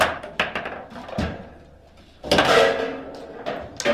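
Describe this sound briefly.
Foosball table in play: the ball and the rods' plastic players knocking and clacking in a string of sharp, uneven hits.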